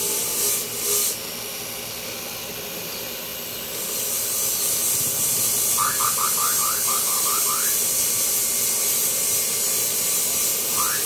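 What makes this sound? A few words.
power tool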